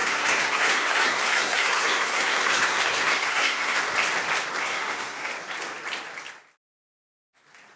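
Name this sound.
audience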